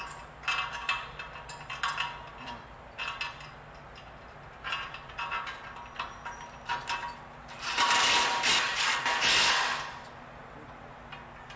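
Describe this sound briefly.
Cordless drill-driver running in a series of short bursts as it drives the leg's bolts back in.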